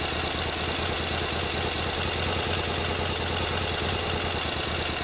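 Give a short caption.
Boat engine running steadily, a low even hum with no change in speed.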